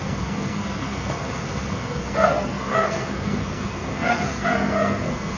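Short high-pitched cries of a young animal, several in quick succession about halfway through and again near the end.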